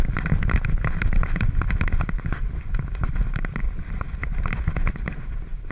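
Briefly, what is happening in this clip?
Rubbing, bumping and rumbling of a GoPro strapped to a small dog's back, its fur brushing over the case and the camera jostling as the dog moves.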